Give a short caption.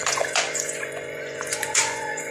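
A plastic ladle stirring hot chicken broth in a non-stick pan: liquid sloshing, with several sharp taps as the ladle knocks against the pan, over a steady low hum.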